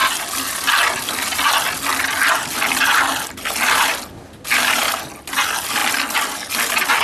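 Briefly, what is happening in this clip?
A cow being milked by hand into a plastic bucket.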